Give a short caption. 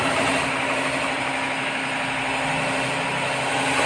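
Electric wet grinder running steadily, its motor humming while the stones grind idli-dosa batter, with a few light clicks along the way.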